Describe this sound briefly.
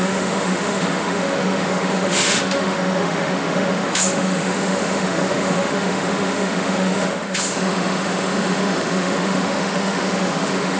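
TIG welder running with a steady electrical hum while the arc is struck on and off to tack-weld a brake bracket.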